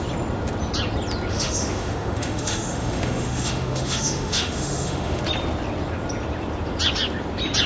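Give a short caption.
Small songbirds chirping: many short, high chirps in quick runs.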